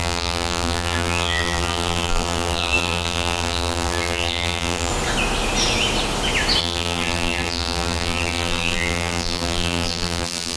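Small birds chirping in quick, short, mostly falling calls over a steady background hum. A brighter hiss comes in near the end.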